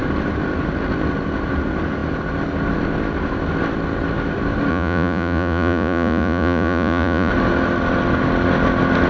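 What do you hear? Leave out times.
Motorcycle engine running on the move, with wind and road noise.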